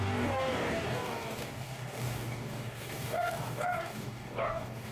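A dog barks three short times in the second half, over the crinkle of a plastic shipping bag being opened.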